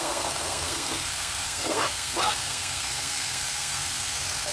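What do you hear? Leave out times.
Chopped mushrooms and onion frying in oil in a pan: a steady sizzle.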